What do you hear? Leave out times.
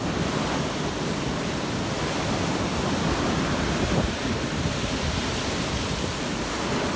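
Ocean surf breaking and washing up a beach, with wind buffeting the microphone.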